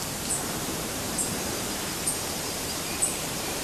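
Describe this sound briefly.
Outdoor ambience: a steady hiss with many scattered short, high-pitched chirps and brief rapid trills.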